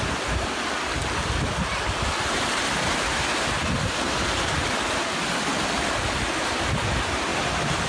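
Small surf breaking and washing up the sand in steady rushes, swelling now and then, with gusts of wind buffeting the microphone.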